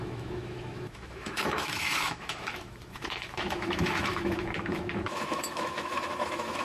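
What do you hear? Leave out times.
Kitchen food-prep handling sounds: clinks and knocks of bowls, a plastic colander and utensils, and hands moving vegetables, with a few sharp knocks.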